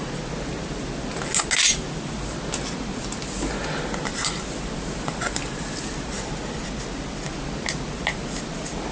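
Small metal clicks and clinks of a hinge pin and pliers being handled while the pin is fitted into the hinge of a plastic earbud charging case. A quick cluster of clicks about one and a half seconds in is the loudest, followed by scattered light ticks.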